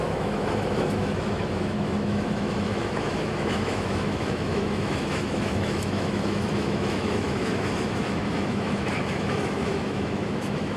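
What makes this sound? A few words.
freight train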